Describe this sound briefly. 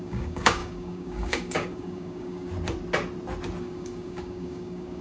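Kitchen knife cutting the stem end off an eggplant: a few sharp knocks of the blade on a plastic cutting board.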